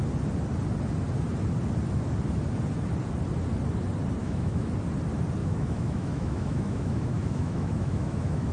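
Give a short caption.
Steady, deep rushing noise of a sleep white-noise track, heavy in the bass with only a little hiss on top, unchanging and even.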